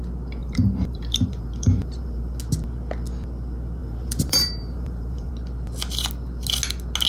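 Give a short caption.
Small kitchen handling sounds as a metal spoon and bottles work over a glass measuring cup: a few soft knocks.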